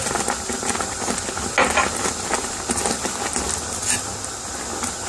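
Wire whisk stirring a thick spinach béchamel in a steel pot, with a few sharp clicks of the whisk against the pot over a faint simmering hiss.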